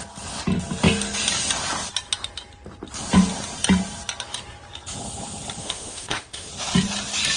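Aerosol spray paint can hissing in several long bursts with short breaks between them, as paint is sprayed onto the washer tub.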